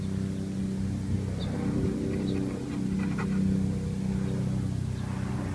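A steady low hum, like a motor running, with faint scattered ticks a couple of seconds in and a soft rustle near the end.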